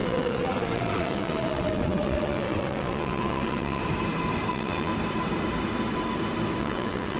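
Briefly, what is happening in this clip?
R188 subway train pulling into the station and slowing, wheels rumbling on the rails, with a whine that falls in pitch as it brakes.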